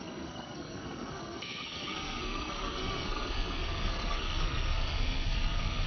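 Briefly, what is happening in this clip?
Steady rushing of a shallow rocky stream mixed with the whir of a 1/10-scale RC crawler's electric motor and gears.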